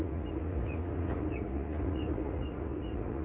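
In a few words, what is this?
excavator engine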